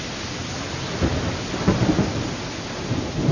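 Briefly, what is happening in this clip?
Thunderstorm.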